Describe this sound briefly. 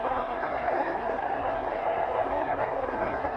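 Garden-scale model train running with the camera on board: a steady whir and rattle of its motor, gears and wheels rolling on the track.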